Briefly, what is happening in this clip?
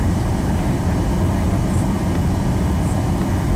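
Cabin noise of a Southwest Boeing 737 taxiing: a steady low rumble of the jet engines at taxi power and the wheels rolling over the concrete taxiway, heard from inside the passenger cabin.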